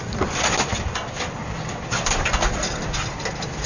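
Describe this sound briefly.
Racing pigeons cooing in the loft.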